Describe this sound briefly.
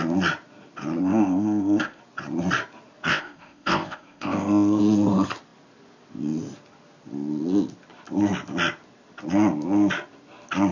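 A 13-year-old wire-haired fox terrier "talking".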